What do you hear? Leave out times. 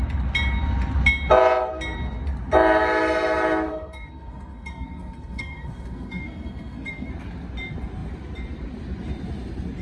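Norfolk Southern freight train's diesel locomotives approaching and passing, with a steady low engine rumble. The multi-note air horn sounds four blasts, long, short, short, long, the horn signal for a grade crossing, while the crossing's warning bell rings steadily.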